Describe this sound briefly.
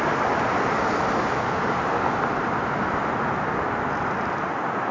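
Four-engined Airbus A380 jet airliner at takeoff power, heard from afar as a steady jet-engine rumble while it rolls down the runway and lifts off.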